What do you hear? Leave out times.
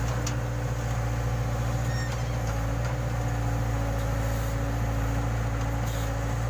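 Case 580 Super K backhoe loader's four-cylinder diesel engine running steadily as the backhoe digs, heard from the operator's seat. A few faint knocks come from the boom and bucket.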